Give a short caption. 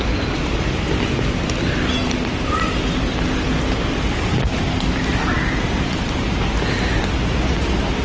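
Steady rain falling on wet paving, an even hiss.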